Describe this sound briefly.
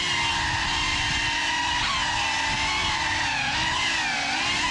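GEPRC Cinelog35 FPV cinewhoop's brushless motors and ducted propellers whining, the pitch sliding up and down with the throttle, with a low rumble of prop wash on the onboard GoPro's microphone.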